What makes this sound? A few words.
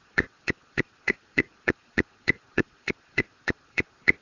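clicks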